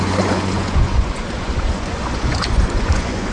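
Shallow creek water running and splashing around wading legs, with uneven low rumbles of wind on the microphone.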